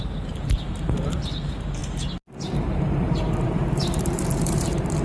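Outdoor ambience: a steady murmur of background noise with short, high bird chirps scattered through it. There is one sharp knock about half a second in, and the sound cuts out for a moment near the middle.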